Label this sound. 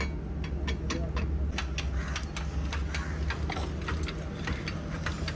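car jack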